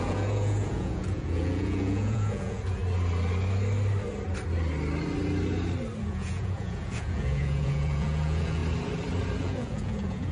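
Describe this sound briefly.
Caterpillar 3306E inline-six diesel in a 1999 Ford Sterling truck, pulling under load. Its pitch climbs and falls back several times, with steadier stretches between, as it works through the gears of its 8LL transmission.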